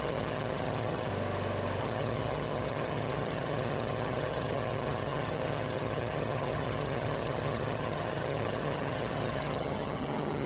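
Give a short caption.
Kohler XT7 Courage single-cylinder engine on a walk-behind push mower running steadily after a cold start, with its automatic choke now opened.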